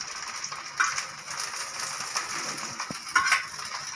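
Adai batter frying on a hot tawa with a steady sizzle as oil is spooned around it. Two light clinks sound about a second in and again about three and a half seconds in.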